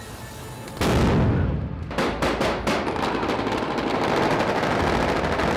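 Military gunfire: a sudden loud bang about a second in, then a quick string of rifle shots and continuous dense firing.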